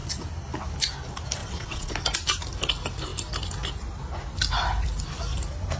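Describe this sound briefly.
Close-miked eating: chewing and slurping thick noodles, with wooden chopsticks clicking against the plate in many irregular sharp ticks.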